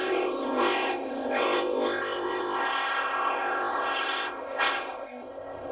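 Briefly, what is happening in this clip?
Leslie RS5T-RF five-chime air horn (1978, standard 31/55 bell reversal) blowing loud chord blasts: a few shorter blasts with brief breaks.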